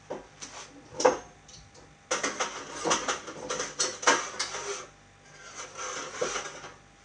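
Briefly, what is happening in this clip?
Handling noise: knocks, clicks and light clatter as a camping gas cylinder with its adapter and braided hose is set upright and positioned on a counter.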